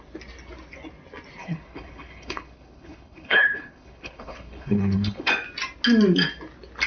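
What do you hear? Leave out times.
Eating at a table: chopsticks and utensils tapping and clicking against dishes.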